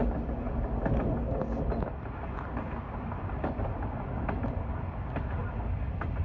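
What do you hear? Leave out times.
Diesel railcar running along single track, heard from inside at the front.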